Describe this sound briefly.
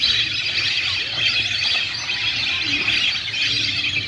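A large flock of migratory waterbirds calling over a marsh: a steady, dense chatter of many high, overlapping calls.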